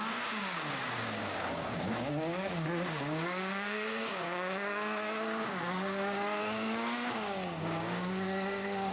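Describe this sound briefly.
Rally car engines revved up and down hard while sliding: first a Lada 2107 sliding on gravel, its engine pitch rising and falling in long sweeps. After a cut, a BMW E30 drifting on tarmac, engine bouncing in quicker rises and falls against tyre squeal.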